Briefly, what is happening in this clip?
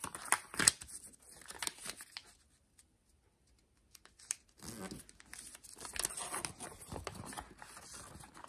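Thin origami paper rustling and crinkling as it is folded and creased by hand, with sharp little crackles as the folds are pressed.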